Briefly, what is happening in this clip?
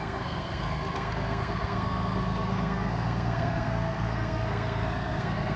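2016 Ram 5500 bucket truck's engine idling steadily, with a steady whine over the low engine note.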